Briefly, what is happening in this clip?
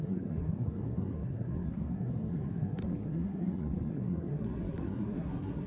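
Airbus A380 cabin noise in flight: a steady low rumble of airflow and engines heard from a passenger seat, with a few faint clicks.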